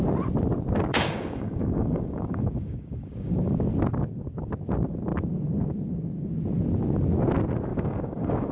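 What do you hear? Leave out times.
Wind buffeting the microphone in irregular surges.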